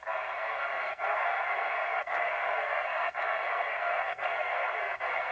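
Retevis MB1 CB radio hissing with band static on AM through its speaker, the hiss cutting out briefly about once a second as the channel is stepped from one to the next.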